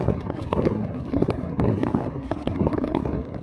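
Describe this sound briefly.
Many fireworks and firecrackers going off at once: a continuous barrage of bangs, pops and crackling with no pause.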